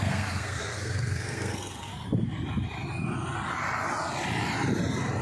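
A motorcycle engine passing close by on a road, loudest at the start and then easing off, over steady outdoor traffic noise. There is a single knock about two seconds in.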